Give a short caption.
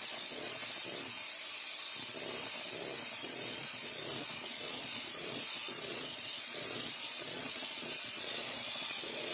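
Electric hand mixer running steadily at speed, its beaters whipping thick white cream in a stainless steel bowl. It is a loud, steady motor sound with a high hiss over a fast flutter.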